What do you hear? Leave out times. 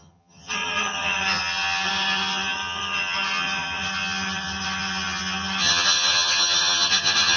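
An electric etching tool buzzing as its tip engraves a VIN into the painted steel shell of a catalytic converter.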